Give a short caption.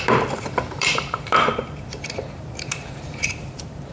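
Handling noise from the open metal base of a DF83 coffee grinder: irregular clicks, clinks and rattles of wires, plastic connectors and the housing being moved about.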